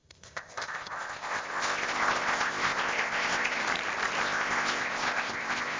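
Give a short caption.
Large indoor audience applauding.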